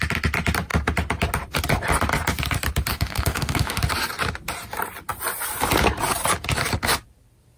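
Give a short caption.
Fingernails tapping rapidly on a printed cardboard box and its clear plastic crayon blister, a dense run of small clicks.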